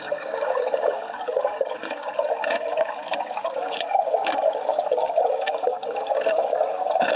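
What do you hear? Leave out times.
Steady rushing, bubbling water of an aquarium tank's circulation, with scattered sharp clicks throughout.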